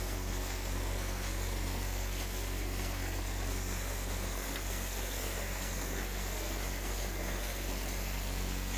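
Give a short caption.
Tractor-driven four-fan chaff cutter machine running steadily, with a loud, even engine hum.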